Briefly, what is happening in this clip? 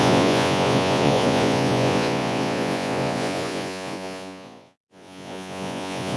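Steady wind noise on the microphone over the wash of water around a boat.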